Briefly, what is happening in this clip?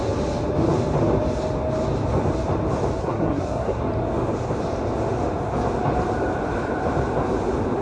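Yokohama Municipal Subway 3000A train's Mitsubishi GTO-thyristor VVVF inverter and traction motors, heard from inside the passenger car.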